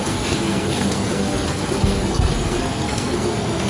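Heavy rain falling steadily: a downpour hissing on wet pavement, with a couple of dull low thumps about two seconds in.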